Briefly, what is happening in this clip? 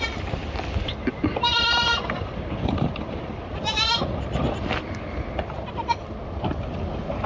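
Goat kids bleating: three high, quavering bleats.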